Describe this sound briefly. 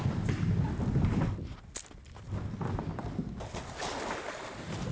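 A group of people crawling and scrambling on a hard studio floor.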